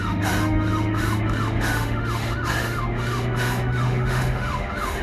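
Police siren effect, a quick rising-and-falling wail repeating about three times a second, over a low steady hum that fades out near the end.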